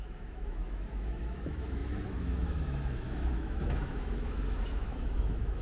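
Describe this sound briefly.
A motor vehicle running close by in city street traffic.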